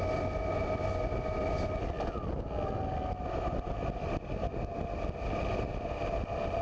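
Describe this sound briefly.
Motorcycle engine running at a steady cruise with a steady whine, over rushing wind noise.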